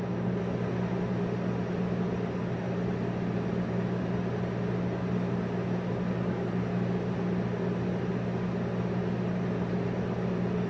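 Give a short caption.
Steady low electrical hum with an even hiss behind it, from equipment running in the workshop.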